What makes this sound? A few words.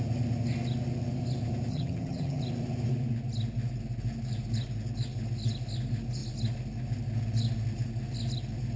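car engine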